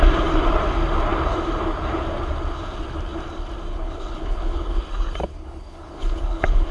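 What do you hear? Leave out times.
Mountain bike riding fast down a dirt trail: wind buffeting the microphone, tyres rolling over loose dirt, and the bike rattling, with sharp knocks from bumps.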